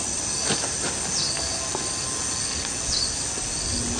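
Steady high-pitched drone of insects, with two brief high chirps about a second and a half and three seconds in.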